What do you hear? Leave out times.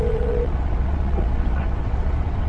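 An outgoing phone call ringing unanswered inside a car: a short beep.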